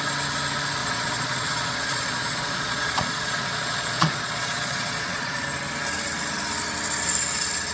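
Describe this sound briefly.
Amada HA-250 horizontal metal-cutting band saw running with a steady mechanical hum, broken by about ten sharp clicks and knocks scattered through. A low steady tone in the hum drops out for a while and comes back.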